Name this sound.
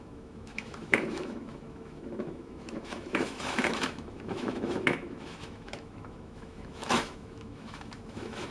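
paper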